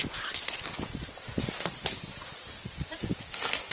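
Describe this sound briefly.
Deep powdery snow crunching and swishing under a child's hands and knees as they crawl through it, in many short irregular crunches.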